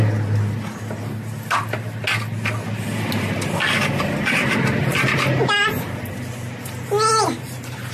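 Steady low hum of a propane camping-shower water heater running, with scattered knocks and scrubbing from washing a pony's legs. About five and a half seconds in come two short, high-pitched cries, the second falling in pitch.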